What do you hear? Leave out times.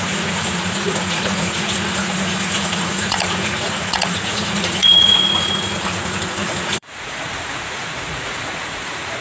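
Water splashing and running over a steady low machine hum while laundry is wrung out by hand and loaded into a washing machine.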